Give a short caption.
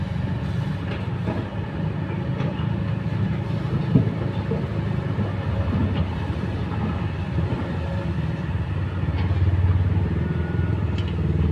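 Kobelco long-reach excavator's diesel engine running steadily as the boom works.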